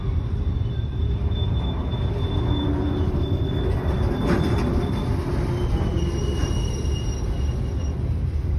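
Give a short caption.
Container wagons of a freight train rolling past at a steady speed: a continuous low rumble of steel wheels on rail.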